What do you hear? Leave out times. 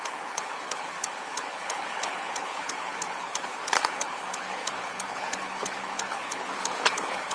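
A car's turn-signal flasher ticking steadily and evenly inside the cabin.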